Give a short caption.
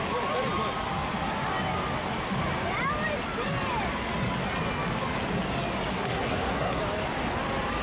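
Parade crowd: many voices talking and calling out at once, a steady hubbub of overlapping speech with no single voice standing out.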